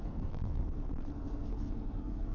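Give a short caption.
Car driving along a road, heard from inside the cabin: a steady, loud rumble of engine and tyre noise.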